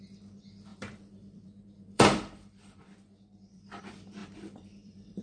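Large kitchen knife chopping raw chicken on a cutting board: a lighter knock about a second in, then one hard chop about two seconds in, followed by a few softer cutting and scraping strokes near the end.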